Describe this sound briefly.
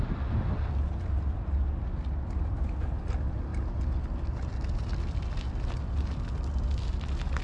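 Lime electric scooter rolling over gravel and dirt.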